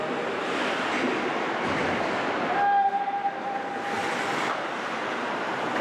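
Sports crowd noise with a steady horn blast starting a little under two and a half seconds in and lasting about two seconds.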